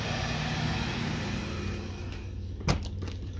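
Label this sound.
hum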